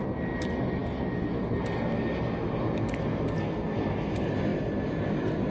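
Small fixed-wing airplane flying over, its engine a steady drone, with a few faint ticks on top.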